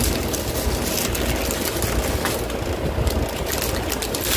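Small plastic bags of diamond-painting drills crinkling a few times as they are handled, over a steady low background hum.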